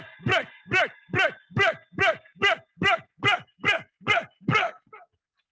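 A man's voice shouting one word, 'Break!', over and over in rapid prayer, about two or three shouts a second, each falling in pitch. The shouting cuts off a little after four and a half seconds in.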